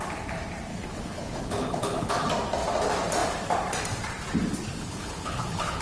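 Saxophone quartet playing a quiet contemporary passage of scattered percussive clicks and taps from the saxophones' keys, with faint held tones under them.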